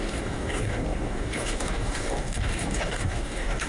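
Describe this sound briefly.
Sea water lapping and trickling against the hull of a small fishing boat, with scattered small splashes.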